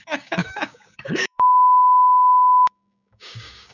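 A steady, high-pitched censor bleep lasting about a second and a quarter, cutting in and out abruptly over a silenced soundtrack: an edited-in tone masking a spoken word.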